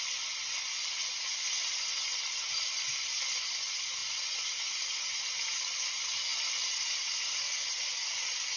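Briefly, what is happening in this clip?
Beef short ribs searing in a hot stainless steel pan, a steady hiss of sizzling fat, with a few light knocks of tongs against the pan as the ribs are turned.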